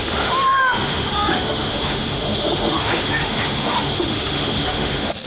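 Steady outdoor background with a few short chirps about half a second in. Faint small clicks of steel steering cable as it is threaded by hand through a turnbuckle and locking clamp.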